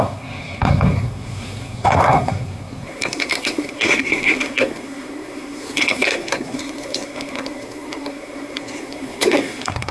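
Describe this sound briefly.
Wooden ice-cream sticks and a hot glue gun being handled on a tabletop: scattered light clicks and taps.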